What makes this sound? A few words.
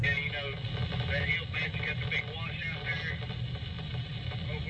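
two-way radio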